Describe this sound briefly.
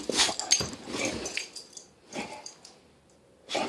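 English bulldog making excited play noises, grunts and growls, in two bouts.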